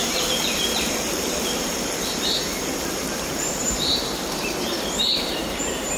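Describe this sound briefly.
Steady rush of falling water, with a small bird giving about six short chirps spread through it.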